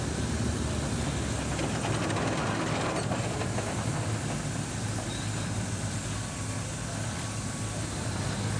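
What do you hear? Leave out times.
Marion Osgood steam shovel working, its steam engine running and its gearing and chains moving the dipper.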